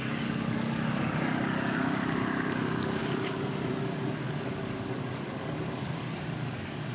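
A motor vehicle engine running at a distance: a low, steady hum that swells over the first couple of seconds and then slowly eases off, as if passing by.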